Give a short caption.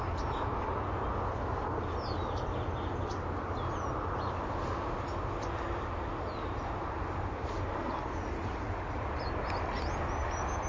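Steady outdoor background noise, a low rumble under an even hiss, with a few faint, short high chirps now and then.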